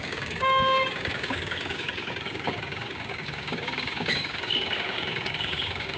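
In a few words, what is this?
car horn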